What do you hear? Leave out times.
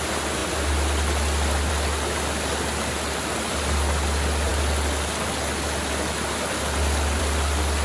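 Mountain river water rushing steadily over rocks.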